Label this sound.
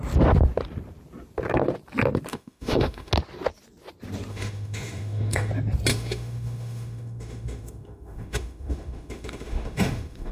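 eating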